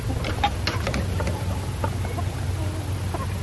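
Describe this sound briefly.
Hens clucking in short, scattered calls, over a steady low rumble.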